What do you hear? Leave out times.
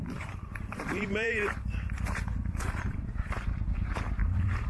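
Wind rumbling on the microphone, with light ticks and steps throughout.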